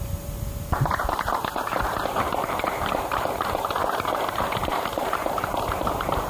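Dense, rapid clattering of many small knocks, starting about a second in and keeping on without a break.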